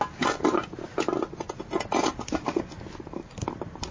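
Cotton tea towel being scrunched and pushed into an empty metal paint tin: irregular rustling and crumpling of cloth.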